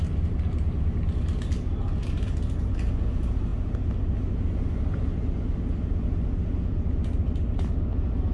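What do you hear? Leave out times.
Star Ferry under way: a steady low rumble from the boat's engine, with scattered light clicks and creaks from the vessel.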